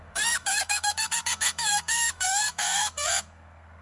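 Mouth-blown fox call (rävlock) imitating a bird's distress cry: a rapid run of about a dozen short, high, wavering squeals lasting about three seconds. The sound mimics an injured bird, easy prey, to lure a fox in.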